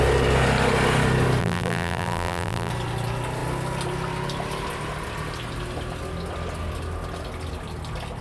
杉福漁港, Liuqiu Township - In the fishing port pier
In the fishing port pier, Traffic Sound, Birds singing
Zoom H2n MS+XY
Liuqiu Township, Pingtung County, Taiwan, 2 November